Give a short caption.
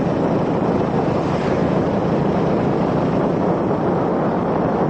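Steady wind rushing over the phone's microphone on a moving vehicle, with a low engine and road noise underneath.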